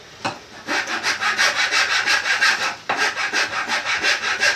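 A hand tool worked back and forth over a curved wooden piece, a scraping stroke on the wood with each pass. After two separate strokes come quick, even strokes about five a second, broken once by a short pause near the middle.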